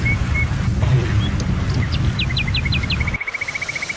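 Birds calling over steady rain: scattered short chirps, then a few falling whistled notes, then a fast, even trill near the end. A low rumble runs under the first part and stops abruptly about three and a half seconds in.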